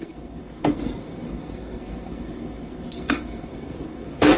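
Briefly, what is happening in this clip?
Meat cleaver chopping squirrel into pieces on a cutting board: about eight sharp, irregular chops.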